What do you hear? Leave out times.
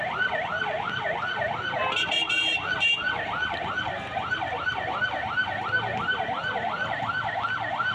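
A siren sounding without a break in a fast, evenly repeating warble.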